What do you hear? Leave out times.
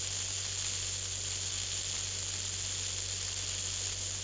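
Steady high hiss over a low, even hum inside a moving car, with no distinct events: recording noise with the car's road and engine drone beneath.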